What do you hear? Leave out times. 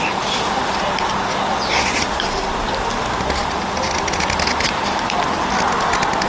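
Small carving knife paring a nectarine-wood fork.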